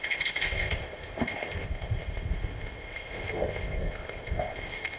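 Wind noise on the microphone, with light water splashing and a few small clicks as a hooked rainbow trout is played and netted at the water's edge.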